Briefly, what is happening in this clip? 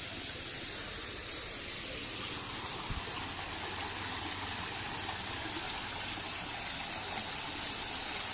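Shallow stream running and trickling over rocks.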